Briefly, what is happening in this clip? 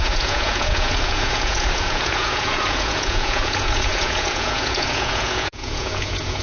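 Methi and maize-flour tikkis deep-frying in hot oil on a low flame: a steady bubbling sizzle with scattered crackles.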